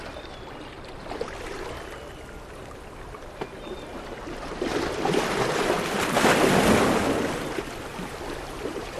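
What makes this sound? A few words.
waves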